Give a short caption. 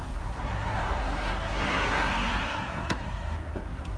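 Road traffic passing by: two swells of car tyre and engine noise rise and fall.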